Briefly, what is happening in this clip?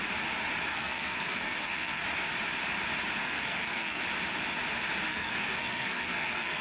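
Steady rush of a cave stream pouring over small waterfalls into pools in a limestone streamway.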